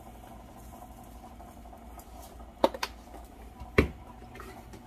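Plastic seasoning shaker being put away after sprinkling: quiet at first, then two sharp clicks close together a little under three seconds in, and a heavier knock about four seconds in as the bottle is set down on the counter.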